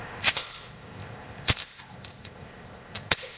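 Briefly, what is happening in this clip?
Daisy Powerline 15XT CO2 BB pistol firing.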